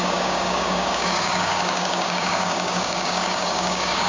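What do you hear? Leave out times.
Electric bench sander running steadily with a constant motor hum while a small metal piece is held against the abrasive and sanded down to fit, giving an even grinding hiss.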